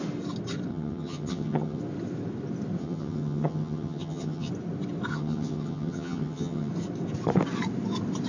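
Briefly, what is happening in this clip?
Automatic car wash heard from inside the car: a steady low hum under water spray and the wash's cloth strips and brushes slapping and scraping over the windshield and body.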